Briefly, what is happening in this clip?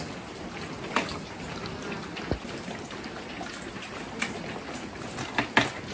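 Falling snow outdoors: a faint steady hiss scattered with irregular light ticks as flakes land on surfaces.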